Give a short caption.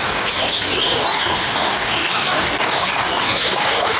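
A chorus of many small birds chirping and twittering without a break, over a soft steady rush of water.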